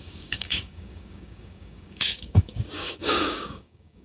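A few sharp clicks and knocks, the loudest about two seconds in, followed by a dull thump and a short rustle that dies away just before the end.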